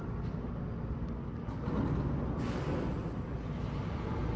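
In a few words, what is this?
subway train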